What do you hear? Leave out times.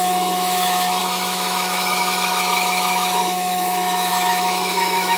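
Band saw running and ripping lengthwise through a wooden board: a steady machine hum with a constant higher tone over the hiss of the blade cutting.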